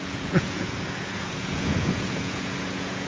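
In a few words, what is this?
ambient noise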